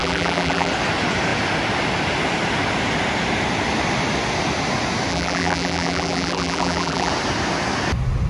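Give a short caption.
Waterfall rushing: a steady, even wash of water noise.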